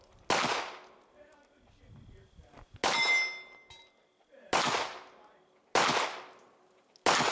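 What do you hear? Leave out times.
Handgun fired at steel targets.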